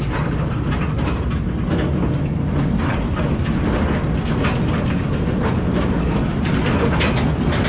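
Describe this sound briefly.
Coal-mine trolley train running on its narrow rails, heard on board: a steady low rumble with irregular clicks and clatter from the wheels over the rail joints.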